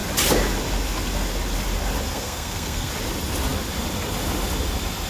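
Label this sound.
concrete pump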